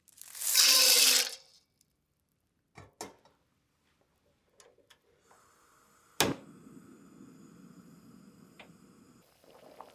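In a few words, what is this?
boiling pot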